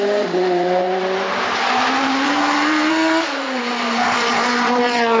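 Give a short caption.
Hill-climb race car engines at full throttle as cars take a tight bend and accelerate away one after another. The engine note rises in pitch and drops back at each gearchange, again and again, over a steady droning tone.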